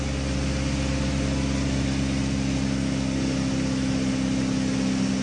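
Cummins 4BT 3.9-litre four-cylinder turbodiesel running hard under heavy load on an engine dyno. It is a steady, loud drone as the dyno slowly pulls its speed down from about 2050 to just under 2000 rpm.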